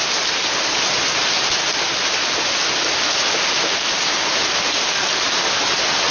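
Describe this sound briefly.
Heavy thunderstorm rain pouring down steadily, a dense even hiss with brief dips in loudness a few times.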